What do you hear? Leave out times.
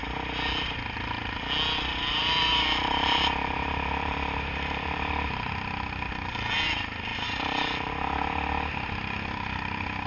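Dirt bike engine running at varying throttle, its pitch rising and falling as it rides over a rough grass track. One sharp knock late on.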